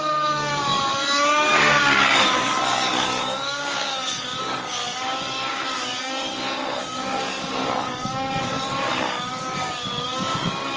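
Radio-controlled model helicopter in flight, its motor and rotors whining steadily with the pitch rising and falling as it manoeuvres.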